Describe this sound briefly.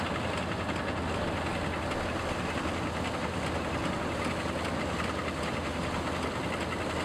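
Cheetah 100 compact rice combine harvester running steadily while cutting and threshing rice: a dense, even engine and machinery clatter with a faint hum that shifts slightly in pitch.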